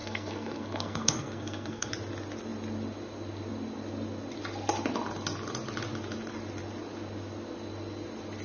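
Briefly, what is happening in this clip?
Thick mango shake poured from a blender jar into drinking glasses: soft pouring with a few light clicks of glassware.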